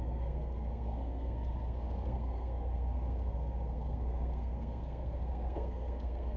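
Fishing boat's engine running with a steady, loud low drone, muffled and with little treble.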